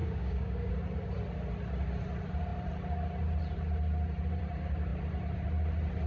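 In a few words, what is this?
warning siren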